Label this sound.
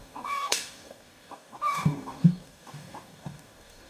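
chicken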